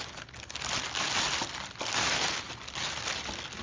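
A large clear plastic bag crinkling and rustling as it is pulled off a toy shaved ice stand, in several bursts, the loudest about two seconds in.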